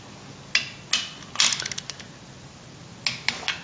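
Socket wrench on the jam nuts of an axle girdle's load bolts, being tightened to 20 foot-pounds: scattered sharp metal clicks, with a quick run of ratchet clicks about one and a half seconds in and three more clicks near the end.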